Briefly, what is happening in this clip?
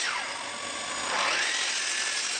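Sliding compound miter saw cutting an oak board again and again, making a row of closely spaced shallow cuts.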